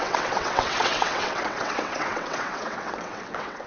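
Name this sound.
applause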